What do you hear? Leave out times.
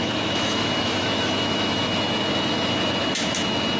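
Steady mechanical hum of a CNC turning and machining centre standing ready.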